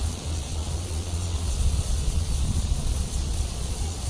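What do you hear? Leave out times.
Cicadas droning in a continuous, steady high-pitched hiss, over a low rumble.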